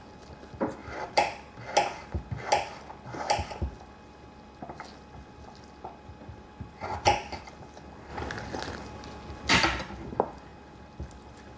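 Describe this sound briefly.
A kitchen utensil clinking and scraping against a pan in irregular bursts of short knocks with brief pauses, some of the knocks ringing briefly.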